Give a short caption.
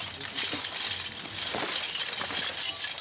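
Steel plate armour, swords, a mace and shields clanking and clashing in a full-contact armoured melee (behourd): a run of sharp metal strikes and rattles throughout.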